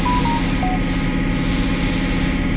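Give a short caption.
An engine idling steadily, a continuous even drone.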